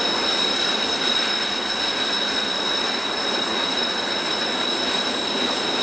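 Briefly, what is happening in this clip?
Kawasaki T-4 jet trainer's twin turbofan engines running at taxi power as the jet rolls past close by: a steady high whine over a broad rush of engine noise.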